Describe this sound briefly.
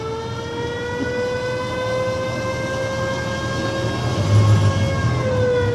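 Siren on a vintage emergency vehicle, slowly winding up in pitch, holding a steady wail.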